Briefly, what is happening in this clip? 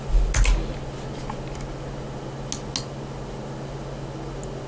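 Computer keyboard keystrokes.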